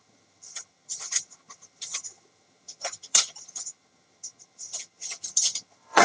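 A trading card being slid into a plastic sleeve and a rigid plastic top loader: soft scraping and rustling of card and plastic, with a couple of sharp plastic clicks near the end.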